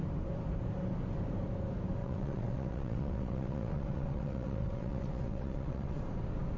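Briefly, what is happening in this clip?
Peugeot 407's ES9A 3.0 V6 engine and road noise heard from inside the cabin while cruising on a highway, a steady drone.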